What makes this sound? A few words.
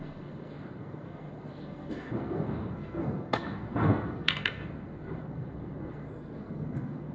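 snooker balls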